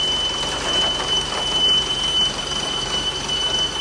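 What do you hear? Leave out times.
An engine idling steadily.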